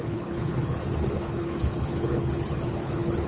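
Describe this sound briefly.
Steady running hum inside an AM class electric multiple unit carriage, with a constant mid-pitched tone and a low rumble and a few faint clicks.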